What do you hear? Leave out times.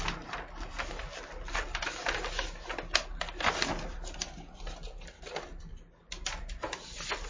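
Paper inner sleeve of a vinyl LP rustling and crinkling as it is handled and the record is slid out of it, with many irregular crackles and taps.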